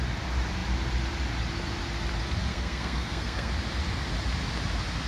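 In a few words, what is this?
engine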